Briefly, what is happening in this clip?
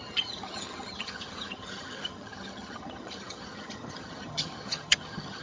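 Wild birds chirping.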